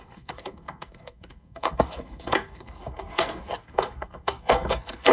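Hard plastic clicking and knocking from the battery compartment and snap-on cover of a Radio Shack 4x4 RC monster truck being handled and fitted. A few faint clicks at first, then from about two seconds in a quicker run of sharp, louder clicks.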